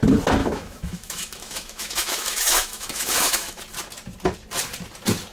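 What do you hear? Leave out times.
A trading-card pack being handled and opened.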